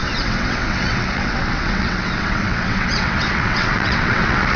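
Steady outdoor background noise with a low hum, a little louder right at the start, and a few faint, short, high bird chirps in the first part.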